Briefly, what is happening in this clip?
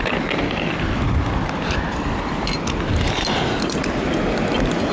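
Scattered light clicks and scrapes of a climber's hands and gear against rock over a steady background hiss.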